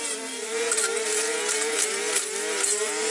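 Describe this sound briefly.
Small engine of a handheld power tool running continuously, its pitch wavering and dipping over and over as it takes load while cutting.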